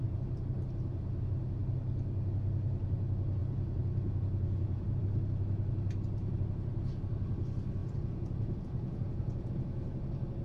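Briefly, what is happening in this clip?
Running sound inside JR Hokkaido's KiHa 182-501 diesel railcar, whose DML30HSJ V12 diesel engine runs steadily under a continuous rumble of the train in motion.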